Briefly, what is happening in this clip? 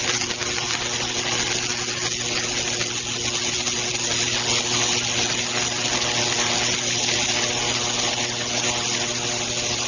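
High-voltage fractal burning: electric arcs crackle and sizzle as they burn branching paths through a cedar slab, over a steady electrical hum.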